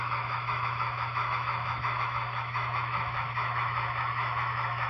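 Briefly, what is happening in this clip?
Steady running sound of a model steam train: an even rushing hiss with a low hum beneath it.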